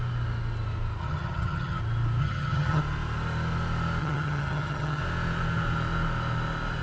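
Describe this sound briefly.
Can-Am Commander side-by-side's engine running steadily under way, heard from the open cab, with road noise from the gravel trail.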